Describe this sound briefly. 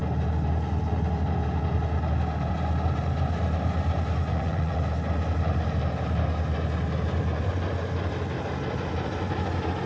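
Miniature 3/8-scale Case steam traction engine working hard under load on a pulling sled, its exhaust chuffing up the stack in a fast, steady stream.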